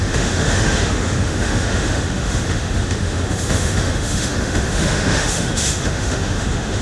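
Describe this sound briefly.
Freight train's autorack cars rolling past: a steady rumble of steel wheels on the rails, with scattered clicks as the wheels pass over the track.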